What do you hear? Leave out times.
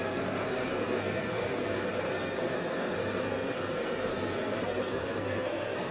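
Handheld hair dryer running steadily, a constant loud blow of air with a low hum underneath.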